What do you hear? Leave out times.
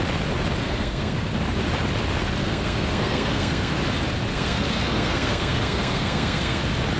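Steady wind rumble on the microphone and road noise from a vehicle driving along a highway at speed.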